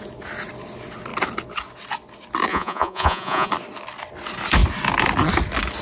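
Pages of a paperback picture book being handled and turned, paper rustling and crinkling in irregular bursts, with one sharp click a little past halfway that is the loudest moment.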